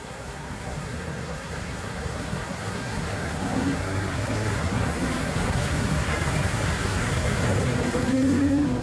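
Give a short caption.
Road and engine noise inside the cabin of a moving passenger vehicle, a steady low rumble that grows gradually louder.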